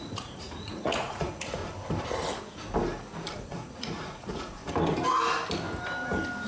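Close-up eating sounds: chewing and lip-smacking, slurping as dal is drunk from a steel bowl, and scattered clinks of the steel bowl and brass plates. The loudest noise comes about five seconds in, followed by a faint ringing tone lasting about a second and a half.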